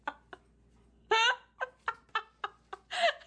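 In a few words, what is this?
laughter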